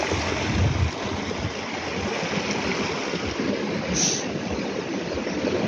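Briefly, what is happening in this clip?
Muddy water rushing steadily along an earthen irrigation ditch.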